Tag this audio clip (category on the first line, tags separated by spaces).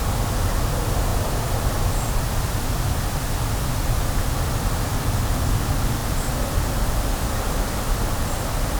Soundscapes > Nature
Dendrophone sound-installation natural-soundscape phenological-recording nature weather-data raspberry-pi data-to-sound alice-holt-forest